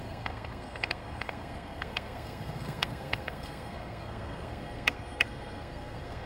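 City bus engine and road rumble heard from inside the cabin, steady throughout, with irregular sharp clicks scattered through it and two louder clicks a little after four and a half seconds in.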